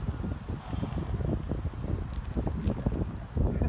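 Wind buffeting the phone's microphone: a gusty, low rumble that rises and falls.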